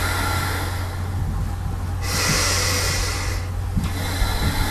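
A person breathing slowly and softly, each breath a faint hiss that swells and fades every second or two, over a steady low hum.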